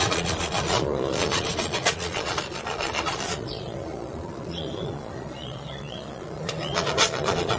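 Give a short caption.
Hand file rasping back and forth inside a bicycle frame's bottom bracket shell, smoothing burrs left by punching out the bearing cups.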